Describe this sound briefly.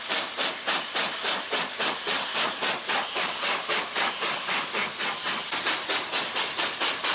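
SNCF 141 R 1126, a two-cylinder 2-8-2 steam locomotive, working hard with sharp, even exhaust chuffs from its chimney.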